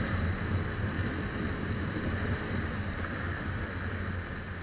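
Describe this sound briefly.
Motorcycle engine running under way at highway speed, with heavy wind rumble on the microphone and the engine note slowly rising as it accelerates.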